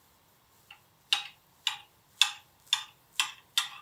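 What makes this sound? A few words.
knife cutting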